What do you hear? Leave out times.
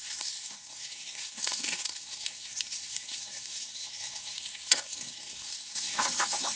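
Flour-and-spice-coated whole pomfret shallow-frying on a hot oiled iron tawa: a steady high sizzle with scattered crackles. It starts abruptly as the fish is laid on the pan.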